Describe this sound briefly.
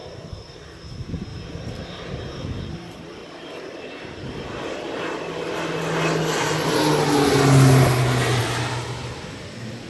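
Crop-dusting airplane's propeller engine droning at a distance.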